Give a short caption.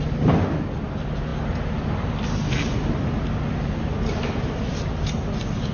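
A steady low motor hum, like an idling engine, under scattered light scrapes and taps of a knife working along a yellowfin tuna's skin.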